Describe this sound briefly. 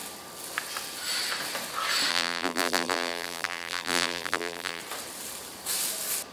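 Small glass jars with metal screw-on lids handled on a stainless steel worktop: scattered clinks and knocks of glass and metal.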